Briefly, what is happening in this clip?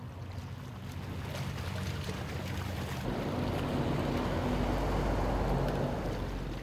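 Boat engines droning low and steady over the wash of water, with wind on the microphone; the mix changes abruptly a few times.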